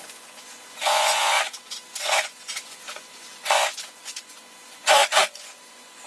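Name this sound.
sewing machine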